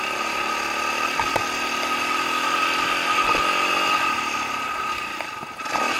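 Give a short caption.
Dirt bike engine heard from on board, its pitch rising and falling as the throttle is worked on a loose dirt trail, with a few sharp clicks.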